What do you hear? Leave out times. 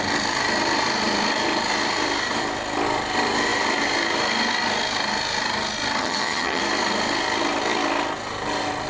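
Homemade wood lathe spinning a softwood blank while a small hand tool scrapes and cuts into it: a continuous rasping cut over a steady high whine, with a few brief breaks.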